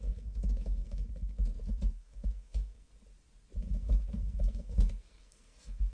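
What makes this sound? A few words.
computer keyboard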